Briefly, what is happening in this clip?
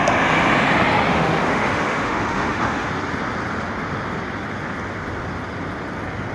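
Road traffic on a multi-lane boulevard.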